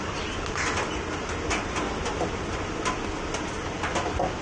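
A screwdriver turning out the screws of a Studiomaster amplifier's steel top cover: a few light clicks, the sharpest near the end, with birds calling in the background.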